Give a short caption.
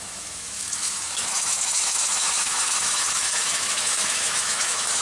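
Tomato-onion masala sizzling in oil in a kadai, with a couple of light taps.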